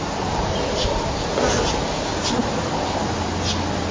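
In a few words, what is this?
air pistol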